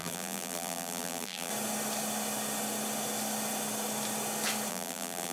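Electric forge blower running steadily, a constant hum with a rush of air through the burning firepot, and a few sharp crackles from the fire.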